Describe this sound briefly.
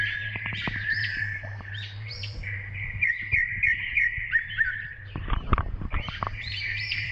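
A chorus of small birds chirping and twittering continuously, many short calls overlapping.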